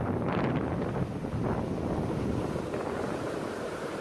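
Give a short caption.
Ocean surf breaking and washing up the beach, with wind buffeting the microphone: a steady rushing noise.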